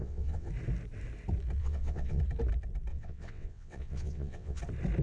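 Wind buffeting a bike-mounted camera microphone during a bicycle descent: a loud low rumble with many small clicks and rattles from the bike and mount on the road.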